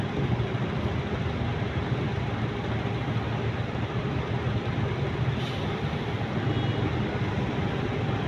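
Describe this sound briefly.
Traffic idling in a jam: a steady, unchanging engine hum and road noise.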